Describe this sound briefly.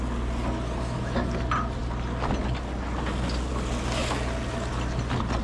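A party boat's engine running with a steady low drone, with wind noise on the microphone and water noise over it.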